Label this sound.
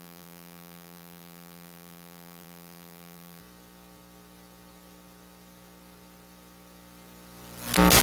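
electrical hum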